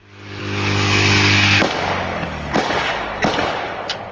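A riding lawnmower's engine runs steadily and grows louder over about two seconds. Then come four sharp .308 rifle shots, roughly a second apart; the first one cuts the engine sound off.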